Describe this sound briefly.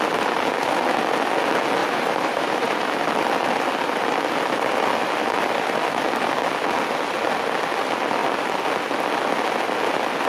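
Heavy rain falling steadily on stone steps and leaves, an even hiss with no letup.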